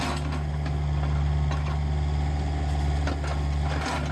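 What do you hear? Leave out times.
An engine running steadily with a deep hum, over repeated metallic clanks and scrapes.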